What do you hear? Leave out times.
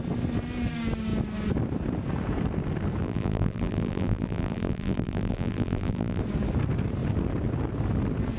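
Multirotor drone's electric motors and propellers running, a steady hum whose pitch shifts up and down as the motors change speed, with some wind noise on the microphone.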